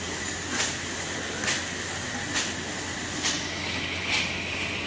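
Automatic paper boat tray forming machine running: a sharp mechanical clack repeats a little faster than once a second over a steady whirring clatter.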